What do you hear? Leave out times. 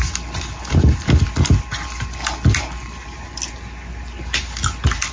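Silicone spatula stirring a thick, wet seasoning paste in a glass baking dish.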